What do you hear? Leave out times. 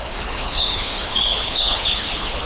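Small birds chirping in the background.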